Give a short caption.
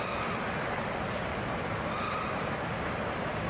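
Chimpanzees giving short, high-pitched calls.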